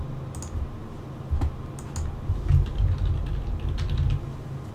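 Typing on a computer keyboard: irregular keystroke clicks as a word is typed, over a low steady hum.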